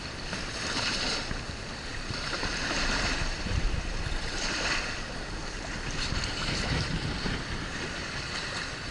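Wind on the microphone over the wash of surf, swelling every couple of seconds.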